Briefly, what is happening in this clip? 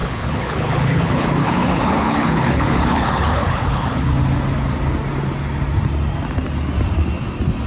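Road traffic on a highway: motor vehicles running past with a steady low engine hum.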